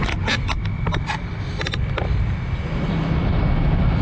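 Steady low rumble of street traffic, with a quick run of sharp clicks and taps over the first two seconds or so.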